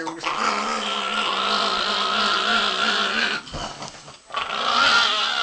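Chihuahua growling and snarling with bared teeth while being rubbed dry with a towel after a bath: two long, unbroken growls with a short break about three and a half seconds in.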